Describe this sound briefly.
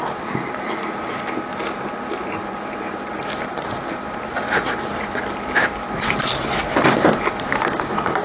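A crusty toasted grinder sub being bitten into and chewed.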